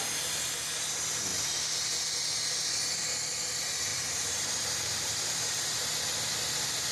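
Compressed-air venturi vacuum tool of a coolant vacuum-fill kit hissing steadily as it pulls a vacuum on the engine's cooling system, swelling slightly for a second or two in the middle.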